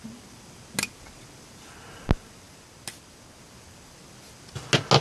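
X-Acto knife with a No. 11 blade nicking and trimming flash off a plastic model car part: a handful of sharp, scattered clicks, the loudest about halfway through and two close together near the end.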